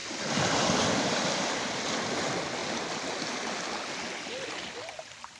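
Shallow sea water washing in: a rush that swells about half a second in and then slowly dies away.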